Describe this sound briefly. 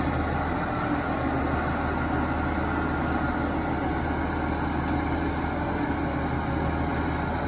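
Heavy-duty diesel engine drone from a heavy wrecker working its boom and winch under load to pull an overturned excavator back onto its tracks.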